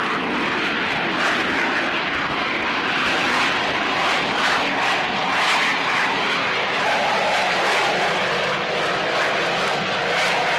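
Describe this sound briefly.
Harrier GR7 jump jet's Rolls-Royce Pegasus engine running, a steady jet noise without a break, as the jet flies slowly with its undercarriage down.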